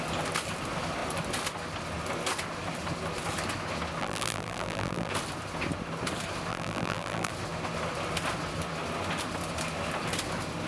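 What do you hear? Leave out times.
Tractor engine running steadily under the continuous clatter and knocking of a Loewen Honey-Loader's elevator as it lifts scraped dairy manure and drops it into the hopper.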